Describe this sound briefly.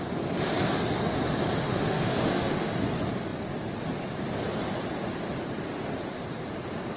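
Heavy surf breaking and washing along a concrete seawall.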